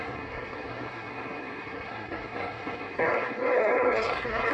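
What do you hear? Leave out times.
Receiver static and band noise from a President HR2510 radio's speaker tuned to 27.085 MHz.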